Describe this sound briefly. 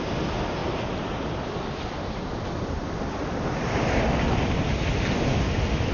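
Pacific surf breaking and washing up a sandy beach, swelling and ebbing in waves.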